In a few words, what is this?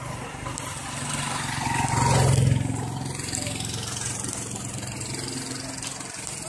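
motorcycle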